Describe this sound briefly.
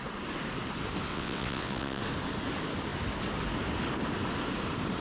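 Small waves breaking and washing up a gravel beach, with wind on the microphone.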